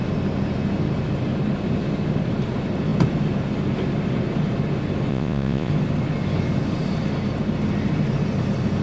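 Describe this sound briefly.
Truck diesel engine idling, a steady low hum heard from inside the cab.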